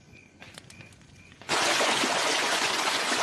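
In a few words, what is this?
crickets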